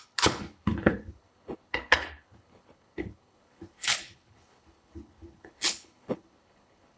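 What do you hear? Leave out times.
A metal spoon scraping the seeds and pulp out of a halved kabocha squash in quick runs of strokes.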